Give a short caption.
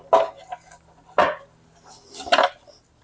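Plastic engine cover of a Honda 3.5L V6 being pressed down into place, giving a series of short knocks and clunks.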